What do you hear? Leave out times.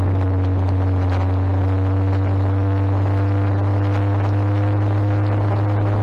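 Rolls-Royce B60 straight-six petrol engine of a 1959 Daimler Ferret armoured scout car, heard from on board as a loud, steady drone while the car drives along at an even pace.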